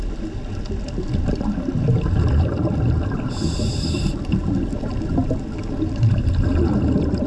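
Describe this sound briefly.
Underwater sound with a steady low rumble of water moving past the camera.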